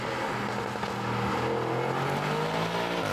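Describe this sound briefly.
Tuned Audi RS6's twin-turbo V8 through a Milltek exhaust, revving and accelerating hard, its pitch climbing and dropping with gear changes over several separate runs.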